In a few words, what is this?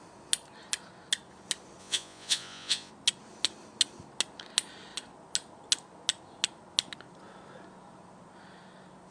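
flint and steel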